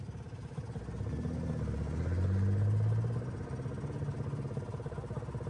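An engine idling steadily while a car drives past on the road, its engine and tyre sound swelling to loudest about two and a half seconds in and fading away.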